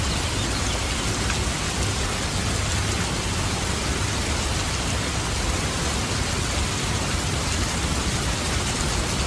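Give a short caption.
Steady rain falling in an even hiss.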